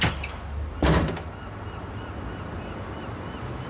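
A door shutting with a single solid thud about a second in, just after a lighter knock. Quiet room tone with a faint low hum follows.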